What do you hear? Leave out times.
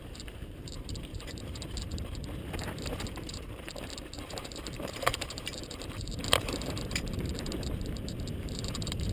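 Mountain bike descending a rough dirt singletrack, recorded from a helmet-mounted camera.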